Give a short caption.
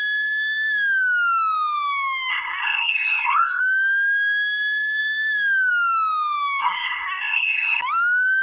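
Wail siren of a SAMU ambulance motorcycle (motolância), sweeping up quickly, holding briefly and sliding slowly down.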